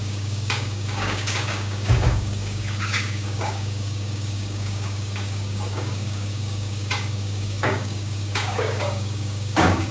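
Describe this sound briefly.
A steady low hum under scattered light clicks and knocks.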